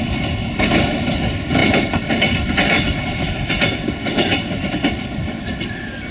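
Siemens Desiro VT642 diesel multiple unit running over pointwork, its wheels giving an irregular clatter of knocks at the switches and rail joints, fading as the train pulls away.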